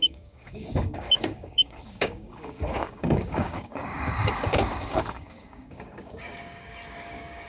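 Knocks, clicks and rustling as a car is readied to start. Then, from about six and a half seconds in, a faint steady electric whine for about three seconds with the ignition switched on, just before cranking.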